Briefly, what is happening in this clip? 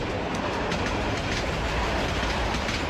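The Haor Express intercity train passing close by on the adjacent track: its coaches roll past steadily, with the wheels clicking rapidly over the rail joints.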